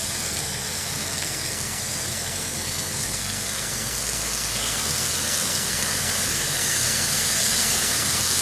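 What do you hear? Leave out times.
Marinated chicken breast fillets frying in a hot non-stick pan in the olive oil of their marinade.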